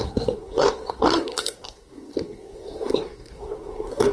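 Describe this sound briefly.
Close-miked eating of a sauced fried chicken wing: irregular crunchy bites and chewing.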